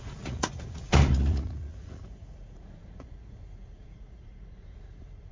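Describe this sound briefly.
A few sharp clicks.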